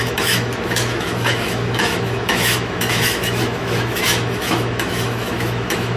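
Metal spatulas scraping and tapping across a frozen steel ice-cream-roll plate, gathering up leftover frozen ice cream scraps in short strokes, about two a second, over a steady low hum.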